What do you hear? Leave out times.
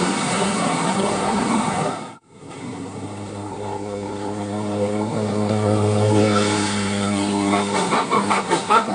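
Road traffic and a passing tour bus.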